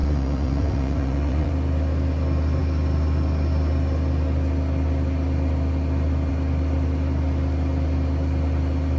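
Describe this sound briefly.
AEG Öko-Lavamat 76740 front-loading washing machine in its final spin, set to 1600 rpm: the drum and motor run at a steady high speed, a constant drone with a steady low hum that neither rises nor falls.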